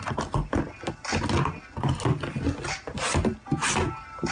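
Cardboard shipping box being pulled open by hand, with the lid sliding off the base. Irregular scraping and crackling of cardboard, with sharper knocks about halfway through and near the end.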